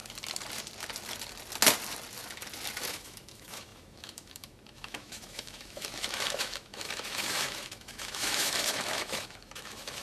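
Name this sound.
packaging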